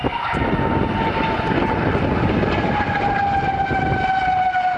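North American Eagle jet car's General Electric J79 turbojet passing at speed: a loud, steady rushing noise with a high whine that slowly falls in pitch as it goes by.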